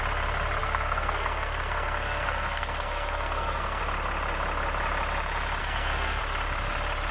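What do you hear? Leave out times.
Caterpillar C7 7.2-liter turbo diesel engine idling steadily, heard up close through the open rear engine compartment of a bus.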